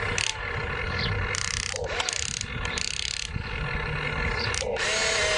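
Small electric gear motors of a radio-controlled excavator whining and rattling as its arm and bucket move, with short rises and falls in pitch as the motors start and stop.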